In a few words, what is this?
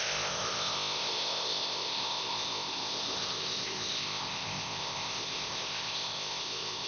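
track machine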